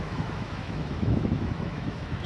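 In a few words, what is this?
wind noise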